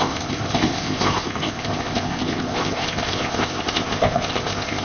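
Pork curry simmering in its gravy in a pot, a steady sizzle with many small crackles and pops, and one sharper click about four seconds in.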